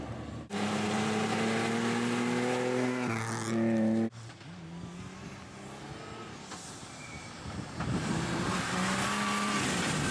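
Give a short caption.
Off-road rally cars racing past one after another, engines revving hard and easing off through gear changes. The sound cuts abruptly from one pass to the next several times.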